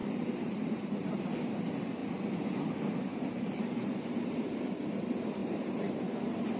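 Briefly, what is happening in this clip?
Kochi Metro train running along the elevated track, heard from inside the carriage as a steady rumble of wheels on rail.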